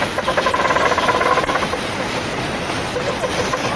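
A 7¼-inch gauge miniature steam locomotive running, its exhaust beating in a rapid, even rhythm over a hiss of steam escaping around the cylinders.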